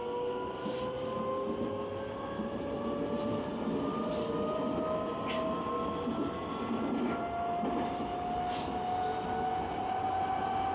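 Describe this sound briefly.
Running sound inside a Nagoya Municipal Subway N3000-series electric train car: the traction motors' whine climbs steadily in pitch as the train gathers speed, over wheel-on-rail rumble.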